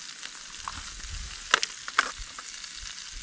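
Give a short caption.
Strip steak sizzling steadily in butter in a carbon steel cowboy pan on a grate over campfire coals.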